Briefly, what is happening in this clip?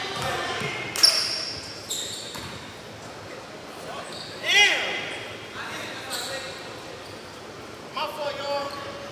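Basketball game on a hardwood gym floor: the ball bouncing and thudding amid indistinct shouts from the players, echoing in the large hall.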